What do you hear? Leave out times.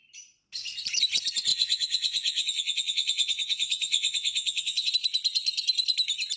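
Fischer's lovebird ngekek.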